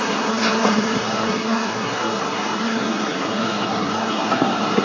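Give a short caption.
R160 subway train pulling out of an elevated station. It starts with a steady hum and a rising electric propulsion whine.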